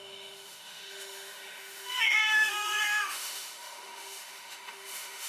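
A kitten meows once, a loud high-pitched call about a second long midway through.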